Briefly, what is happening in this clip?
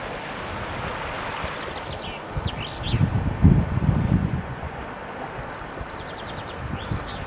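Outdoor wind noise and handling on a camcorder microphone while walking, with irregular low thumps.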